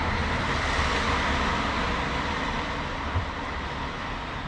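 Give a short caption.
City street traffic: a steady low rumble.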